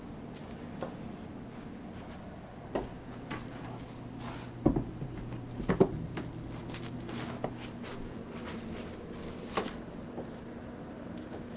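Kittens playing: scattered light clicks, taps and rustles, busiest in the middle, over a faint steady low hum.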